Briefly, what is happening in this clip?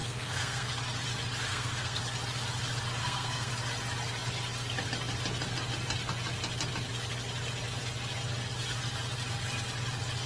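A steady low hum throughout, under the hiss of chicken adobo sizzling in a wok as its sauce cooks down, with a few faint scrapes of a spatula stirring the pieces.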